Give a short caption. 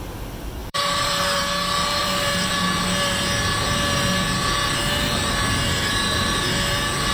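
Electric rotary polisher with a foam pad buffing car paint with medium cutting compound.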